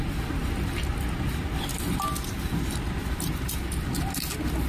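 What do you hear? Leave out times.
A person eating with her fingers.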